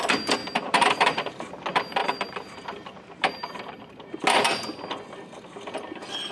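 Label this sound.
gears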